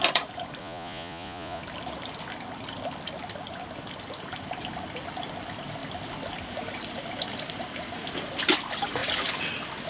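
Eel skewers sizzling on a charcoal grill, a steady crackling hiss with two brief louder flare-ups, one at the very start and one about eight and a half seconds in.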